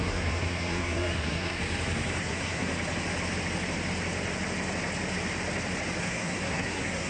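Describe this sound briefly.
Mahindra Arjun Novo 605 DI-i tractor's four-cylinder diesel engine running steadily, a loud, even low hum.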